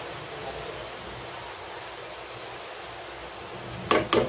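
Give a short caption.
A metal utensil clanking against a cooking pot while stirring sweet vermicelli.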